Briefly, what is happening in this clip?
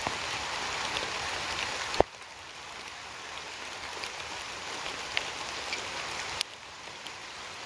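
Light drizzle falling, a steady even patter of rain.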